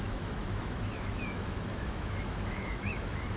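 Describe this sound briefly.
Birds chirping now and then, short high calls faint over a steady hiss and low hum.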